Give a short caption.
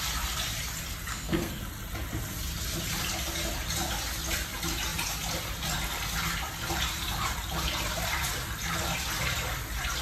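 A pot of soup at a steady rolling boil, bubbling continuously.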